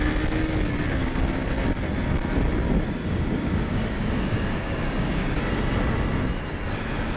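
KTM RC 200's single-cylinder engine pulling steadily as the motorcycle is ridden, under heavy wind buffeting on the microphone. The engine's steady note is clear for about the first two seconds, then sinks under the wind rumble.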